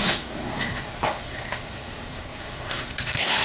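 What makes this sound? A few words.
compressed air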